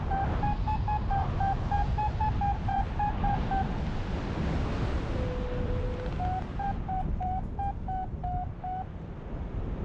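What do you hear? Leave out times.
A paragliding variometer beeping rapidly, its pitch rising and falling with the climb rate, the sign of flying in lift.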